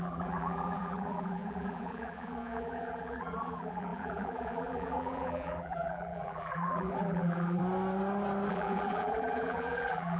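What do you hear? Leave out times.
Drift car's engine revving up and falling back again and again as the car slides sideways, with tyres skidding and squealing.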